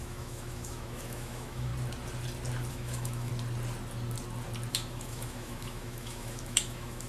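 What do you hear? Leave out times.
Hands rubbing and patting moisturizing lotion into the face.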